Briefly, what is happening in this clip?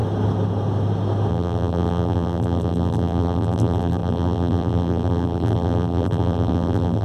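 Steady cabin noise of an airliner climbing after takeoff, heard from a window seat: a constant engine drone with a strong low hum and rushing air.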